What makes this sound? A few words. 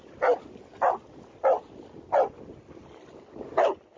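dog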